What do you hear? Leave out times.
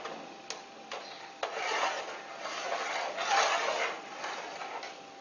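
Long steel ladle scraping and rubbing against the inside of a large aluminium pot while stirring milk that has just curdled into chhena.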